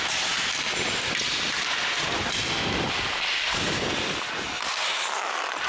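Ice hockey skate blades scraping and carving on the ice in repeated strides, heard close from the skater's own head, with several sharp clicks of stick or puck on the ice.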